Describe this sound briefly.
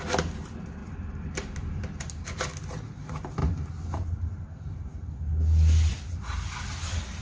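A cardboard gift box and its paper inserts handled by hand: irregular scraping, sliding and rustling with a few knocks, over a low steady hum.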